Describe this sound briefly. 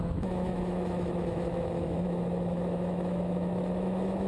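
Suzuki GSX-R750 inline-four sportbike engine under hard acceleration, heard over wind rush.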